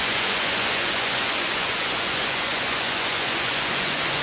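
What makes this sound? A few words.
background noise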